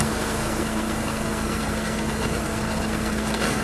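Mercedes-Benz CLK (W208) engine idling, heard as a steady low hum.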